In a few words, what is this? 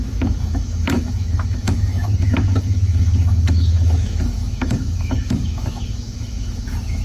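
clamps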